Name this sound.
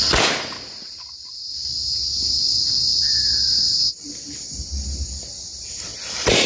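firework rocket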